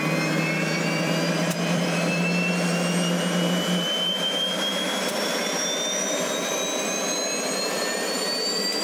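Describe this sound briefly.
1962 AiResearch GTP 70-19 gas turbine starting and spooling up.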